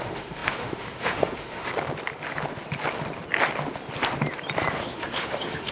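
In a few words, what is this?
footsteps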